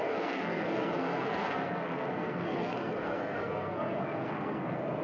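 Rocket booster of a ship-launched Tomahawk cruise missile burning as it climbs away: a loud, steady rushing noise that starts suddenly and holds without a break.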